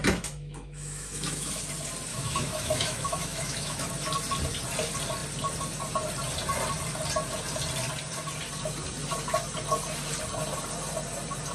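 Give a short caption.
Kitchen mixer tap running into a stainless steel sink while a whole raw chicken is rinsed and rubbed under the stream, the water splashing off the bird.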